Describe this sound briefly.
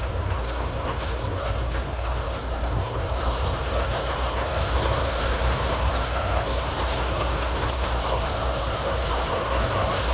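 Playmobil 3958 toy train running around a circular track.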